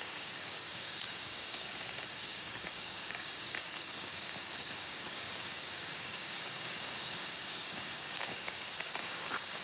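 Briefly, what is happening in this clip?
A steady, high, two-pitched chirring of night insects.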